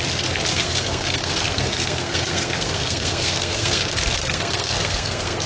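Large St. Martin's bonfire burning: a steady rush of flames with frequent sharp crackles and pops.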